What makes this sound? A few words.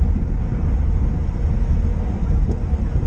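wind noise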